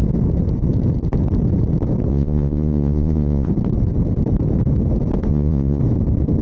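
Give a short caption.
Freefall wind rushing over a skydiver's camera microphone: a steady, loud, deep roar of air.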